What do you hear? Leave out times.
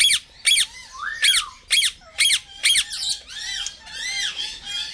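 Senegal parrot calling.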